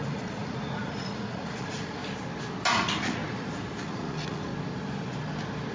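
One sharp clink of dishes knocking together about two and a half seconds in, ringing briefly, over a low steady hum.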